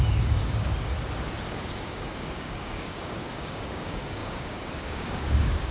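Ocean surf washing on a beach: a steady, even rushing hiss, with a low rumble that fades over the first two seconds and swells briefly near the end.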